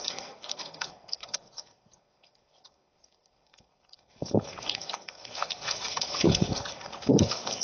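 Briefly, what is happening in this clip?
A flock of blackbirds crowding tube seed feeders: scattered ticks and taps of beaks and feet on the feeders and a few low thumps as birds land and flap, in two bouts with a lull between.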